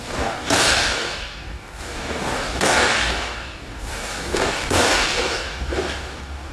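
Three sharp slaps about two seconds apart, each led in by a short rising swish and followed by a brief echo: a bare foot stamping onto the mats together with the snap of a cotton karate gi, as the karateka steps sideways into horse stance in the Heian Sandan kata.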